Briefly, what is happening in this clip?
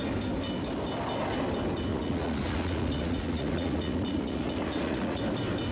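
Double-stack intermodal freight train rolling past close by.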